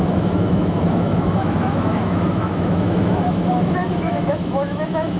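Open-sided passenger tram running at a steady pace, its engine a constant low hum, with passengers' voices chattering over it, more near the end.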